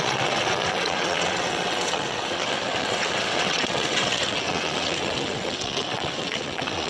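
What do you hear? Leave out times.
Toyota 4x4 SUV's tyres spinning and scrabbling for grip on a steep, loose, rocky climb, spraying gravel and stones that clatter down in a dense patter.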